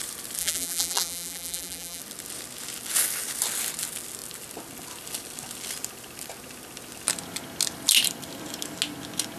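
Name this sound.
frying food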